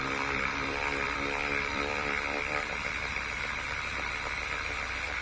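Milwaukee cordless electric ratchet with a swivel socket spinning out a 10 mm throttle body bolt. The motor runs with a whine for about six seconds, then stops just before the end.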